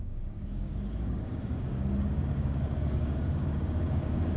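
Toyota 1KD-FTV 3.0-litre four-cylinder turbodiesel revved up from idle to about 2,500 rpm and held, heard from inside the cab. The engine is being run up to around three thousand rpm to check whether the large-fuel-leak (P0093) fault has cleared after the ECU repair.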